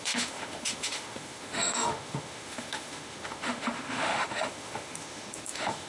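Sharp metallic clinks and knocks from a Sturmey Archer three-speed hub and a steel tool being handled at a bench vise, with one louder, ringing clink about one and a half seconds in.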